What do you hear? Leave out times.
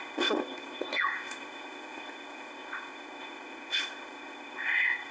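New Zealand bellbird (korimako) singing: a varied phrase of short clear notes, quick falling slurs and sharp clicks.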